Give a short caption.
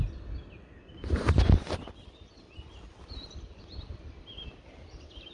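Small birds chirping and twittering in the background.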